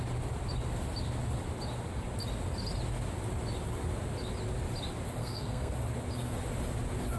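Outdoor ambience: faint, high chirps repeating irregularly over a steady low rumble.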